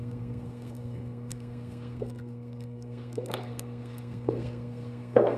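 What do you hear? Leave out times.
A low steady hum.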